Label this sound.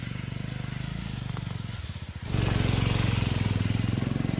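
motorcycle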